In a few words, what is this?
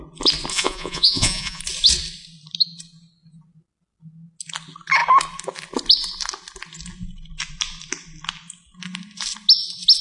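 chick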